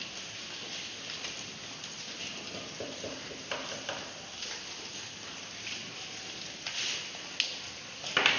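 Marker pen scraping on a whiteboard as equations are written, in a few short strokes that grow more frequent in the second half, the loudest about a second and a half before the end, over a steady hiss.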